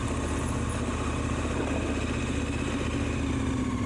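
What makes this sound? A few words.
motorcycle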